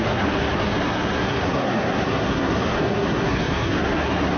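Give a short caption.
Steady din of vehicle traffic in a covered concrete roadway: engines running at low speed as a kei truck and a kei van drive slowly past parked lorries.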